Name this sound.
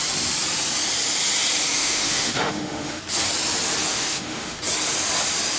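carpet extractor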